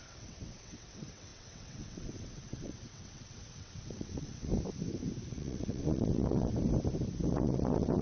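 Wind buffeting the phone's microphone, an irregular low rumble that grows louder in the second half.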